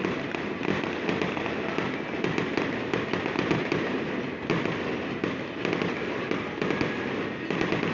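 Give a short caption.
Fireworks display: a continuous dense run of crackling and popping from aerial shells and ground fountains, full of sharp cracks with no pause.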